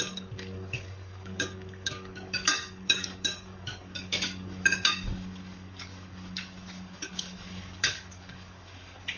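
Forks and spoons clinking and scraping on ceramic plates during a meal: many irregular light clicks, over a low steady hum.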